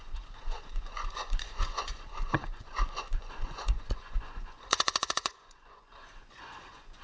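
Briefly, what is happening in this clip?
Paintball markers firing in rapid strings of shots, including a Tippmann 98 Custom with a response trigger firing full-auto.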